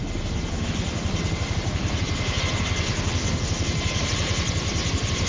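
Black Hawk helicopter running with its rotor turning, a rapid even beating of the blades under a steady high turbine whine.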